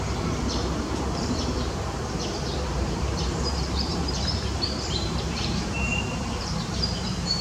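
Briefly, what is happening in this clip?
Outdoor ambience with birds calling: scattered short high chirps.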